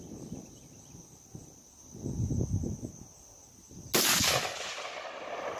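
A single shot from a Palmetto State Armory AR-15 in .223/5.56: one sharp crack about four seconds in, followed by an echo that fades over about two seconds.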